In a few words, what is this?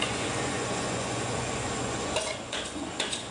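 cooking pot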